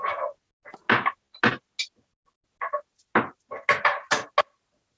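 About nine sharp knocks and clatters, irregularly spaced: a chef's knife striking a wooden cutting board as mushrooms are sliced, then utensils and food against a metal frying pan as the slices go in.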